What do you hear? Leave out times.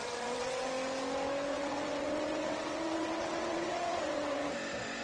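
Nissan GT-R R35's 3.8-litre twin-turbo V6 pulling under load on a four-wheel-drive chassis dyno.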